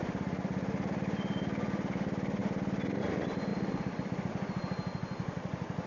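Motorcycle engine running at low speed, a steady low throb, with a brief louder surge about two and a half seconds in.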